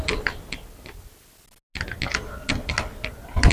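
A quick, irregular run of sharp clicks and taps, several a second, with a short break partway through and a louder low thump near the end.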